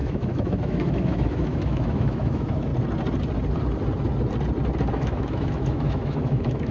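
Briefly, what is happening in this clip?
Tunnel car wash heard from inside the car: wash brushes and water spray working over the body in a steady, loud rumble and swish.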